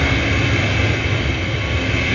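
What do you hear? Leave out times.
Ski-Doo snowmobile engine running at speed with wind noise.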